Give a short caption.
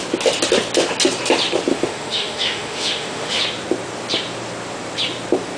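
Toy poodle's nails clicking and scrabbling on a hardwood floor as she spins chasing her tail.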